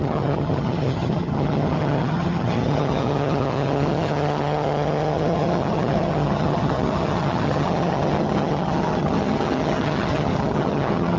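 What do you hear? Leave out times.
Onboard sound of a historic formula single-seater's engine at racing speed, its pitch climbing in long pulls and dropping sharply several times as the car brakes for corners and accelerates out again, over constant wind and road noise.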